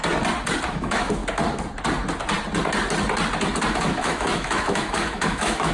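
A puppy's claws scratching and tapping rapidly on the floor of a plastic storage bin as it digs, a fast even patter of about five or six taps a second.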